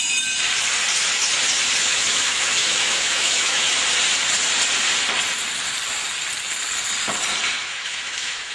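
Rapid, continuous clatter of a long run of small dominoes toppling one after another, starting about half a second in and fading away near the end, with one sharper knock shortly before it dies down.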